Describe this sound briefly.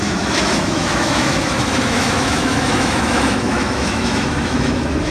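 Twin General Electric CF34 turbofans of an Embraer E175 airliner climbing out after takeoff, passing overhead.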